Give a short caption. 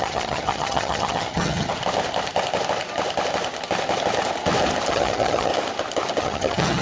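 Batteria sanseverese ground firework chain: firecrackers strung along the ground go off in a rapid, unbroken crackle, with three heavier bangs spread through it.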